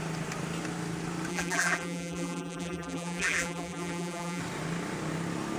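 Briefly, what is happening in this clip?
Snap-fit plastic casing of a copier's paper-feed unit being pried apart by hand.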